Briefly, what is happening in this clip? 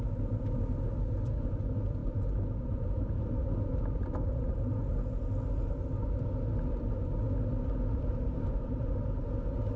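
Steady wind rush and road rumble on the microphone of a bicycle-mounted camera riding at road-race speed, a constant low roar without breaks.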